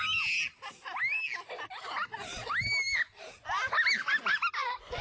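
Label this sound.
children screaming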